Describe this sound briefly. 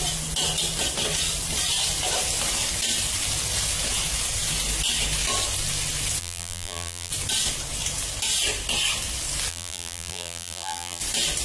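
Scrambled eggs frying in a metal wok with a steady sizzle, while a spatula repeatedly scrapes and knocks against the pan as they are stirred.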